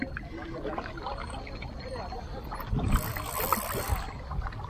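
Sea water lapping against a rocky shore, with a brief louder rushing hiss and a couple of thumps about three seconds in.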